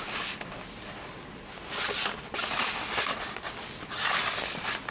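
Rustling and scuffling as plastic drainage pipe is handled and pushed into place in soil and foliage, with one sharp click a little over three seconds in.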